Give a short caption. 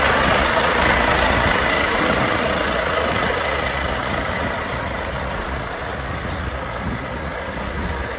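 Volvo FH 540 truck's 13-litre straight-six diesel idling steadily.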